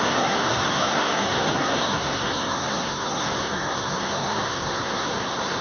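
Waterfall pouring down a rock face onto boulders: a steady, unbroken rush of falling water.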